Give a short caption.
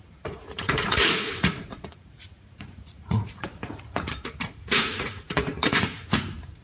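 Scattered clicks, knocks and rattles of a CPC reflector and its clips being handled and fitted under the glass vacuum tubes of a solar water heater.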